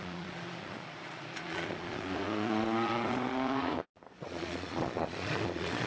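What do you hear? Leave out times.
Off-road 4x4 jeep engine revving hard, its pitch climbing and falling again and again as the throttle is worked and the gears change.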